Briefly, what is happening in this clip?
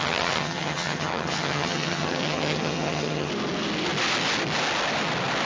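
Artillery barrage: a steady roar of shell explosions and rumble.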